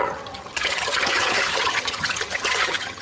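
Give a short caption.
Water trickling as it is poured from a metal bowl into pans.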